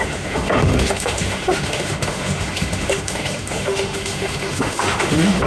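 Water from a tap pouring steadily into a shallow inflatable pool, with two brief louder noises, one about half a second in and one near the end.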